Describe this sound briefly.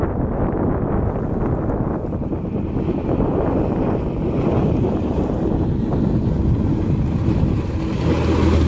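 Jet boat with a Berkeley jet pump running on the river, its jet wash and engine heard under wind noise on the microphone.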